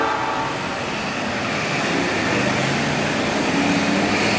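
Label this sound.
train horn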